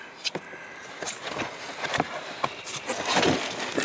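Scattered knocks, clicks and rustling from things being handled in a car's boot: the boot carpet being moved, with a denser rustle about three and a half seconds in.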